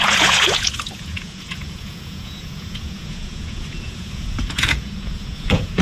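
A short splash at the start, typical of a landed bass being released back into the lake. Then two sharp knocks on the bass boat's deck near the end, over a low steady rumble.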